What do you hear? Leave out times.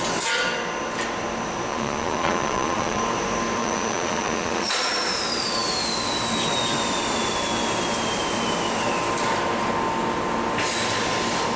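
Automatic laser tube-cutting machine running as it feeds a steel pipe through its chucks.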